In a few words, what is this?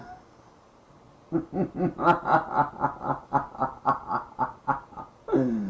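laughter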